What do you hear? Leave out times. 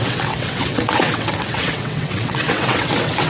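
Soft, wet concrete chunks crushed and crumbled by hand in a plastic basin of water: gritty crunching, with crumbs and grit sloshing and splashing into the water.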